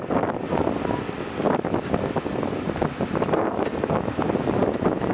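Wind rushing over the microphone from an open window of a moving bus, with the bus's running noise underneath, steady and loud throughout.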